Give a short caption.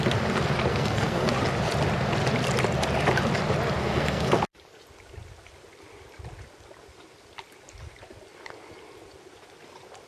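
Kayak being paddled: paddle blades splashing and water moving past the hull, with wind rumbling on the microphone.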